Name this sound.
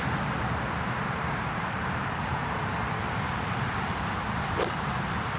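golf club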